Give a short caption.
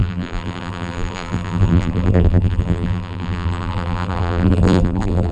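Motorcycle moving slowly through city traffic: a steady low rumble of wind on the microphone, engine and traffic.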